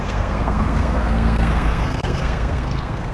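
A car drives past at low speed. Its engine hum and tyre noise build to the loudest point about one and a half seconds in, then fade.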